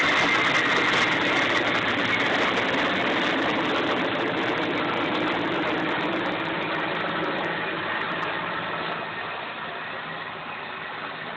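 Sikorsky S-64 Skycrane heavy-lift helicopter flying with an underslung load: a steady turbine and rotor noise with a high whine on top. It fades gradually in the second half as the helicopter moves away.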